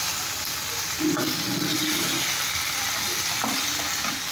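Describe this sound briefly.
Macaroni in tomato sauce sizzling in a steel kadhai while a slotted steel spatula stirs it, scraping and clicking against the pan a couple of times.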